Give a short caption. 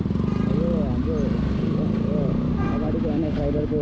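Motorcycle engine running at low speed in city traffic, a steady low rumble mixed with wind on the helmet microphone, under a man's talking.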